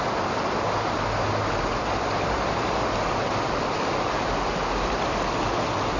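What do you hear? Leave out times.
River water rushing steadily, with wind rumbling on the microphone.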